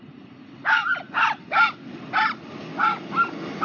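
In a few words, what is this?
dog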